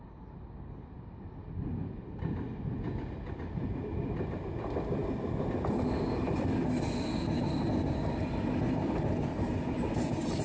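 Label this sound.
train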